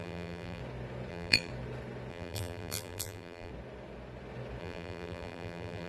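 A metal spoon and fork clinking against a glass soup bowl while eating: a handful of light, separate clinks, the sharpest about one and a half seconds in and a quick run of three a second later.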